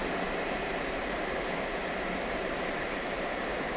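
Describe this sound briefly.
Steady rush of wind and tyre noise in a moving car, with no engine note standing out.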